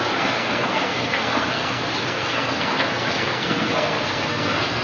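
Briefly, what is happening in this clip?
Steady rush of running water at a koi pond, with no breaks or changes.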